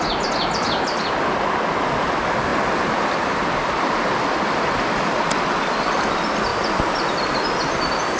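Shallow rocky trout stream flowing through riffles: a steady rush of running water.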